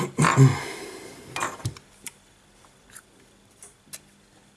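Small smartphone parts handled by hand on a work mat: a rustle and scrape in the first second, then scattered light clicks and taps of plastic pieces.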